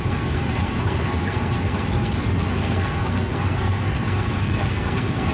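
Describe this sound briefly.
Steady rain falling, with a low steady rumble underneath.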